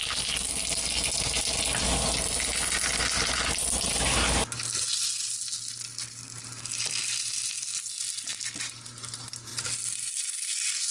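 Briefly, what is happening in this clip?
Pieces of unseasoned pollock skin frying in hot oil in a pan.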